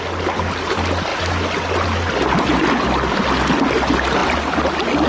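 River current rushing and splashing steadily around a wader's legs.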